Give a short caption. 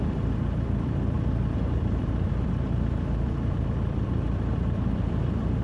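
Steady low rumble of a gale and rough breaking surf, heard muffled from inside a parked car.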